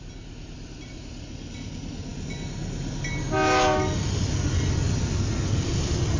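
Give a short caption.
Diesel locomotive horns sounding as passenger trains pass, over the low rumble of locomotives and rolling cars.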